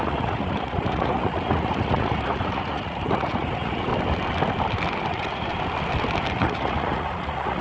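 Wind buffeting the microphone over a low rumble of road and vehicle noise while riding; no sudden sounds.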